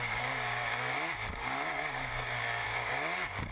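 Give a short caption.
Yamaha YZ250F's 250 cc single-cylinder four-stroke engine running while the bike is ridden on a dirt trail, its pitch rising and falling with throttle and gear changes.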